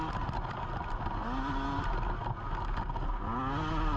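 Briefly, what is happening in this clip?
Yamaha YZ125 single-cylinder two-stroke dirt bike engine revving up and down under load, its pitch rising and falling again and again as the throttle is worked.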